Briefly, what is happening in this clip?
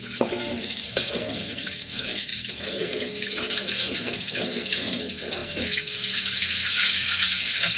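Cooking oil heating in a pan on a gas stove, sizzling with a steady hiss that grows gradually louder as it comes up to temperature.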